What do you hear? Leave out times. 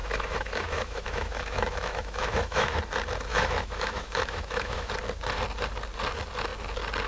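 Fingernails scratching the textured surface of a hard sunglasses case.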